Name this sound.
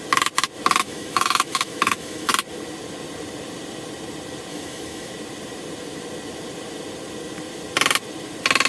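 nail gun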